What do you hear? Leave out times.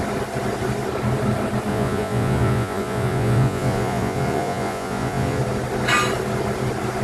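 Crane machinery running with a steady hum.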